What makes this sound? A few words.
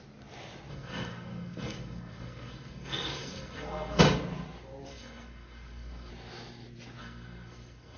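door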